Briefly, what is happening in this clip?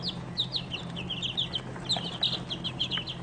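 A brood of baby chicks peeping: many short, falling chirps overlapping rapidly over a low steady hum.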